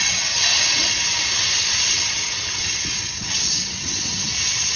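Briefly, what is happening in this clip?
Freight cars (tank cars and covered hoppers) rolling past on curved track: steady wheel-on-rail rumble and clatter with a strong hissing top.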